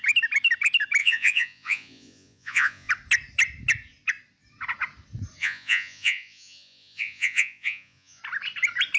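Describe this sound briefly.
Yellow-vented bulbul singing.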